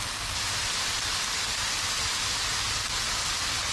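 Shrimp and steak sizzling in butter on a hot 22-inch Blackstone flat-top griddle: a steady frying hiss.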